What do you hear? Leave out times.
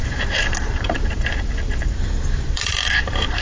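Light clicks, clinks and scraping of small metal jewelry findings and pliers being handled.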